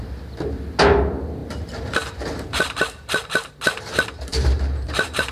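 Airsoft gun firing single shots in quick succession, about three a second: a string of sharp snaps from about two seconds in, a short pause, then three more near the end. About a second in there is one louder sharp crack with a falling ring after it.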